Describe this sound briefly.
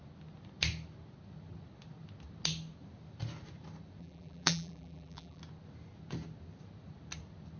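LEGO-style plastic bricks and parts being pressed and snapped together by hand.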